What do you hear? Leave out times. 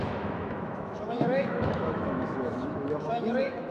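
Voices of people talking and calling across a large hall.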